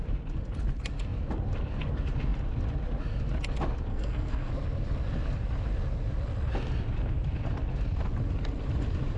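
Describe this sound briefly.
Heavy wind buffeting a GoPro Hero 11 Black's microphone during mountain biking.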